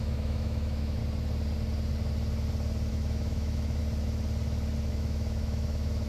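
A Piper light airplane's engine and propeller running at a steady speed, heard from inside the cabin as a constant, loud drone.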